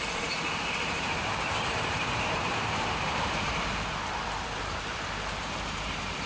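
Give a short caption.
Large-scale model diesel locomotive hauling a long train of tank cars around the track.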